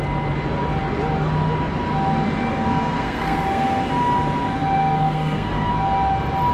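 A Japanese ambulance's two-tone "pi-po" siren, switching between a higher and a lower pitch about every half second, over steady street traffic.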